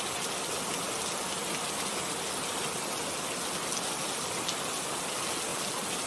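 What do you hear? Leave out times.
Steady, unchanging hiss of noise, even like heavy rain or white noise, with no distinct events.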